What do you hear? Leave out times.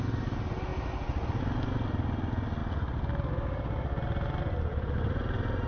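Enduro motorcycle engines chugging at a steady, low trail pace; the nearest is a Suzuki DR-series single-cylinder four-stroke.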